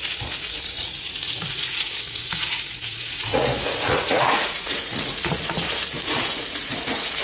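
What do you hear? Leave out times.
Batter-coated bacon strips frying in hot oil in a griddle pan.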